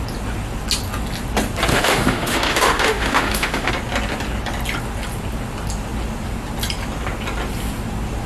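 A person chewing food, with wet mouth smacks and small clicks, busiest about one and a half to three and a half seconds in.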